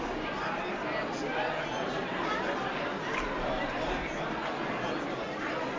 Altes Gymnasium, Oldenburg, Deutschland - entrance hall ambience
entrance, main hall, school starts after summer holidays, ambience
(Sony PCM D50, Primo EM172)